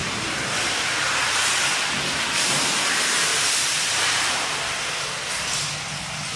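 Steady hissing background noise that swells and eases a little, with a faint low hum underneath.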